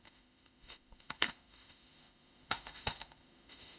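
Plastic Blu-ray case being handled: faint rustling with a few sharp clicks, the loudest about one and a half seconds in and two more near the end.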